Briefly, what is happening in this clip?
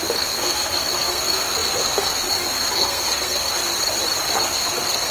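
A chorus of crickets trilling steadily in two continuous high-pitched bands, over the gentle flowing and rippling of a river.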